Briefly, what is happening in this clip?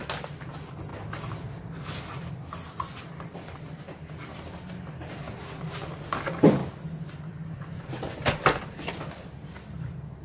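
Unboxing handling: paper and small cardboard boxes rustling and tapping on a table.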